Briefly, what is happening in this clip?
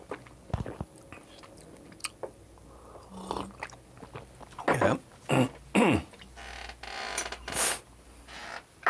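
Brewed coffee being slurped from a small glass during a tasting: a few faint sips and mouth noises.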